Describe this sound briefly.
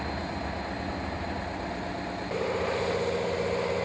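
Engine of a small six-wheeled off-road trial vehicle running under load as it crawls over sandy banks.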